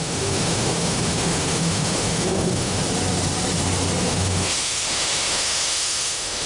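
Class C11 steam tank locomotive No. 325 venting steam with a loud, steady hiss that eases off near the end, over a low steady hum.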